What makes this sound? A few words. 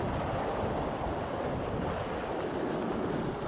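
ocean waves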